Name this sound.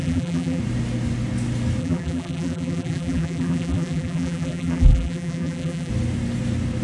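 machine hum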